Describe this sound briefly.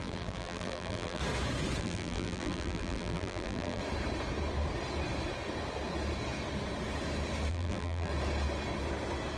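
Loaded freight train's tank cars rolling past: the steady noise of steel wheels on rail, with wheelsets clicking over the rail joints.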